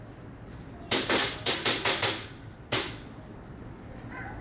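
Hammer striking the top corner joint of a slotted-angle steel rack, metal on metal: a quick run of about six sharp strikes, one more strike, and a last one near the end.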